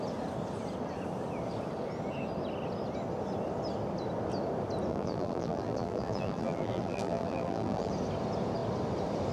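Tram approaching, its steady rumble growing slowly louder, with a steady whine joining near the end. Birds chirp repeatedly over it.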